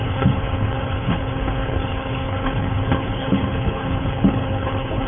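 Steady, faint electrical mains hum, with a few faint ticks scattered through it.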